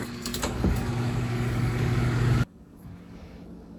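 Microwave oven running with a steady hum, with a few clicks near the start, heating honey to melt it; the hum cuts off suddenly after about two and a half seconds.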